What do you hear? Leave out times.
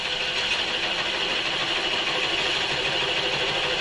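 A 1.5-inch Forstner bit boring into a maple blank spinning on a wood lathe at about 400 RPM: a steady cutting hiss over the hum of the lathe.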